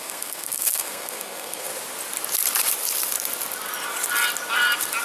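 Brief scuffs and rustles, three or so short bursts, of people clambering over and reaching in among limestone rocks.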